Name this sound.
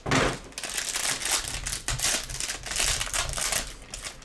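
foil wrapper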